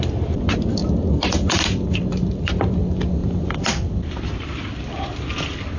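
Several sharp clicks and knocks of cookware being handled, a quick cluster about one and a half seconds in, a pair a little later and one last louder knock near four seconds, over a faint low hum.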